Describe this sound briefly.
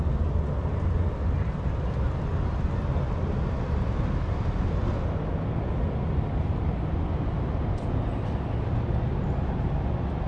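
Steady urban road traffic noise heard from a moving bicycle, with a constant low rumble.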